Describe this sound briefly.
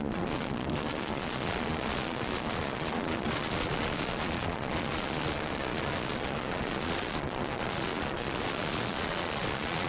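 Heavy wind buffeting the microphone: a loud, steady rumbling rush that drowns out everything else.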